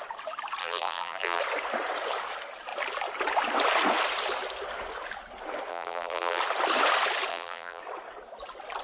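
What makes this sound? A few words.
sea waves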